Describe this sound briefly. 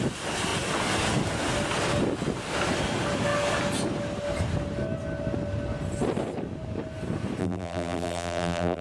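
Furka Mountain Railway HG 3/4 narrow-gauge steam locomotive hauling its carriages past: steady rumble and knocking of exhaust and running gear.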